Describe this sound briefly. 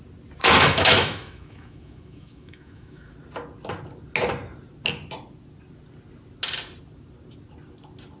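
Clicks and knocks of a small garden-tractor carburetor and its parts being handled and set down on a workbench during disassembly.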